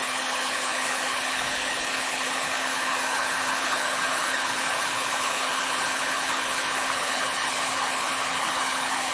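Electric heat gun blowing steadily, a rushing airflow with a steady low hum, heating scraps of Worbla thermoplastic to soften them for sculpting.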